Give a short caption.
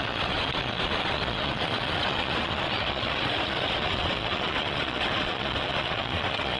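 Steady harbour ambience on a quayside: an even rushing noise.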